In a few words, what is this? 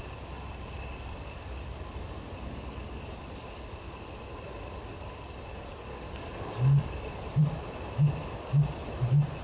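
bird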